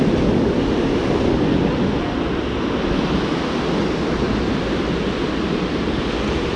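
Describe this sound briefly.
Ocean surf washing onto a beach, a steady rush that swells and eases as waves come in, with wind buffeting the microphone.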